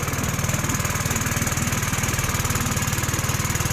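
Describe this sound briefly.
Pump boat's engine running steadily under way, an even drone that does not change.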